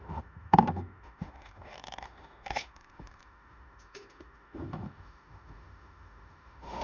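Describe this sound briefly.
Knife knocking and scraping on a wooden cutting board in irregular strokes.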